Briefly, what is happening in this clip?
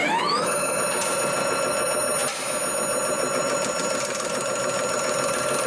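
Semi-automatic tape winding machine (AT-080) running, its rotating tape head giving a steady high-pitched ringing whine as it wraps tape around a wire harness.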